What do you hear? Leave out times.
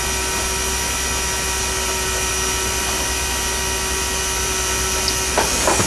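Small DC motor of a cordless rotary multitool running unloaded on 7.4 V from a bench power supply.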